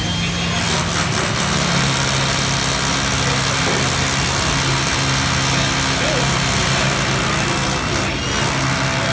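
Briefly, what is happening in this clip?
Hammer drill boring overhead into the concrete-topped metal deck.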